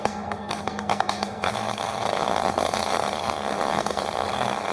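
Wire-feed (MIG) welding arc laying a bead on steel angle iron: the arc stutters on and off for about the first second and a half, then settles into a steady crackling sizzle.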